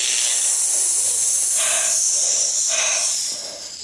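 A loud hissing noise that fades away gradually over about four seconds, with two faint short sounds in it about two and three seconds in.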